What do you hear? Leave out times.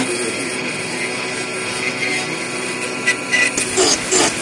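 Rotary micromotor handpiece spinning a small bur against a silver tube, texturing the metal in rapid repeated touches.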